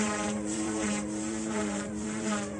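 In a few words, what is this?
RC helicopter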